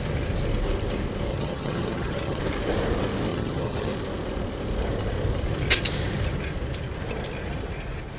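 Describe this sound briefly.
A bicycle being ridden at night: tyre noise on the road with scattered small clicks and clinks from the bike over a steady low hum.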